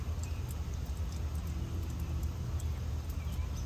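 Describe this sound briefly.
Garden fountain water splashing steadily under a low wind rumble on the microphone.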